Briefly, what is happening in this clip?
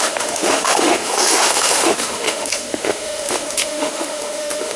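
Tortilla chips crunched and chewed close to the microphone, in irregular loud spells of crunching with quieter chewing between, over a faint steady hum.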